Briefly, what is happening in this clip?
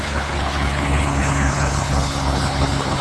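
Paramotor (powered paraglider) engine running with a steady buzzing drone.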